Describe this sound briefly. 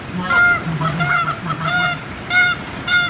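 Goose honking.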